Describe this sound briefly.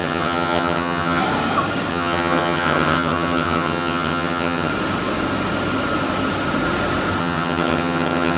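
Small UV flatbed printer printing onto a headphone earcup.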